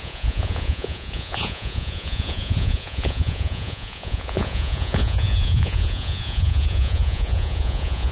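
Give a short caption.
A spade driven repeatedly into grassy soil and roots: sharp chops and knocks at irregular intervals.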